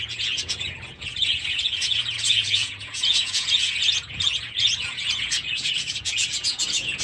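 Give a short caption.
A flock of budgerigars chattering without a break, a dense mix of many overlapping chirps and short warbling calls.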